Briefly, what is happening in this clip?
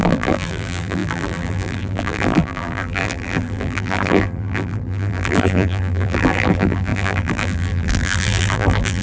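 A plastic radiator fan shroud being worked and hooked into its clips on the radiator, giving scattered knocks, clicks and plastic rattles over a steady low hum.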